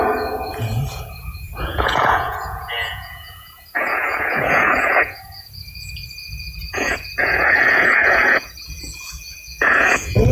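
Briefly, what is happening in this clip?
Ghost-hunting spirit box giving short, choppy bursts of radio static and clipped voice-like fragments that switch on and off abruptly, about six in all, with silent gaps between.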